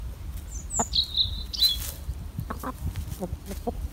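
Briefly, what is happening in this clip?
A flock of chickens clucking softly in short, scattered calls.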